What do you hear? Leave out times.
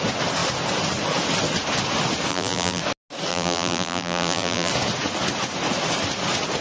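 Heavy wind-driven rain pelting down on flat concrete roofs, a steady, dense roar of countless drops with wind noise on the microphone.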